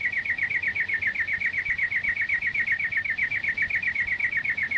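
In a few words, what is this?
greenfinch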